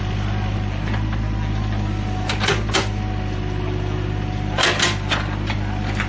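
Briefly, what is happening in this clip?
Hitachi ZX40U mini excavator's diesel engine running steadily under digging load.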